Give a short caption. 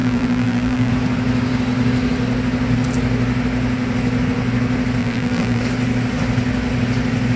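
A steady low electrical hum from an appliance running in the room.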